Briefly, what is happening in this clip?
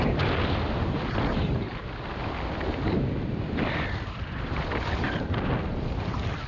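Wind rushing over a skier's body-worn camera microphone during a downhill run, mixed with skis scraping over packed snow.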